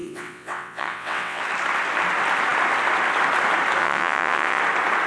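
Audience applauding: a few scattered claps in the first second, then steady applause from a large crowd.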